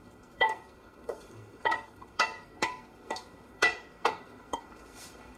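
A wooden spoon knocking and scraping inside a stainless steel saucepan as chopped tomatoes are scraped out of it. There are about ten ringing metallic knocks, roughly two a second, which stop about four and a half seconds in.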